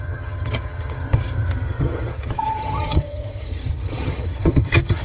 Soundscapes > Urban
Car turning on and start driving
The sound of a car which is turned on and then starts driving. It is an Audi A4 and it produces this low-frequency mellow sounds that can be used similar to some kind of fat noise.
parking, car, motor, keys